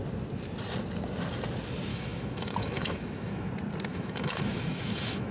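A cast net being handled and pulled over river-bank pebbles: light clinks and rattles as its weights and the stones knock together, with a couple of sharper clicks. Under it is a steady low rush of background noise.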